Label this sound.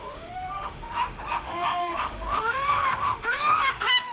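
gull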